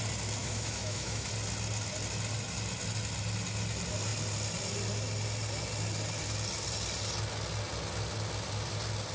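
Dragster engines idling at the starting line: a loud, steady low rumble that pulses slightly.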